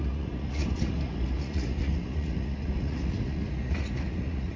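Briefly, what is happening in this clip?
Passenger train coaches rolling past at a platform: a steady low rumble of wheels on rail with irregular knocks as the wheels cross rail joints.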